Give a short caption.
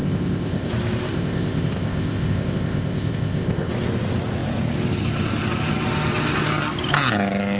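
Autocross race car engines running hard on a dirt track.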